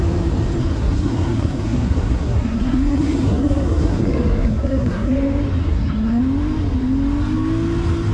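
2JZ straight-six drift car engine revving hard through a drift. Its pitch holds high, then dips and climbs again several times as the throttle is worked, over steady tyre noise.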